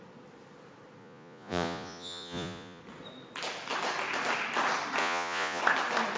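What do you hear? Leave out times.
Table tennis ball clicking sharply off bats and table, a few scattered ticks while play pauses between points.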